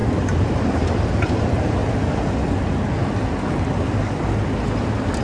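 Steady wind rush over the microphone of a moving bicycle, a low rumbling haze, with faint rattles from the bike.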